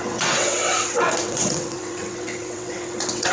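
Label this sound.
table saw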